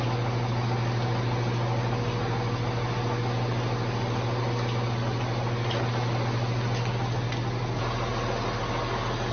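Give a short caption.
Diesel multiple unit's underfloor diesel engine idling with a steady low hum.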